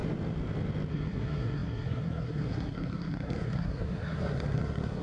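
Honda Titan 150's single-cylinder four-stroke engine running while riding. Its pitch dips slightly past the middle, then rises steadily as the bike picks up speed.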